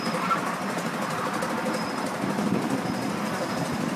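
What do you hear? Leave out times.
A 7¼-inch gauge miniature steam train heard from its front seat, running steadily along the track with a continuous rattle of wheels on rail.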